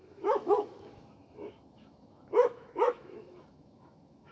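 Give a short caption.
Stray dog barking.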